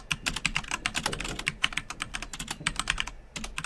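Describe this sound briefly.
Typing on a computer keyboard: quick runs of keystrokes with short breaks.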